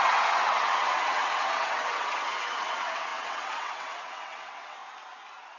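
Audience applause, steady at first and then fading out gradually.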